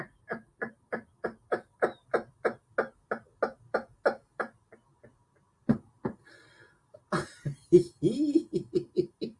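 A man laughing hard in a long run of short rhythmic pulses, about three a second. The laugh breaks off about halfway, then starts up again near the end.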